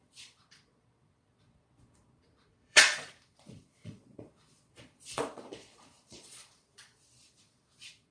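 Toy dart gun fired once, a sharp snap about three seconds in, with softer clicks and knocks after it as the toy is handled and the dart lands.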